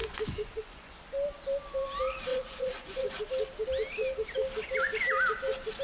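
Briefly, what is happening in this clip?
Bow saw cutting through a log in quick, regular strokes, while birds call.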